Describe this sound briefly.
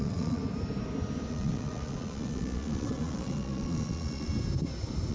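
Electric ducted fan of a Freewing 64mm F-105 Thunderchief foam RC jet whining in flight on its landing approach, the pitch drifting slowly with the throttle over a low rumble.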